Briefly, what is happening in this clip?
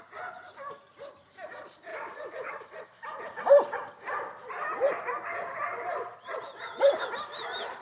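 Herding dogs barking and yipping in a quick, overlapping run as they work cattle.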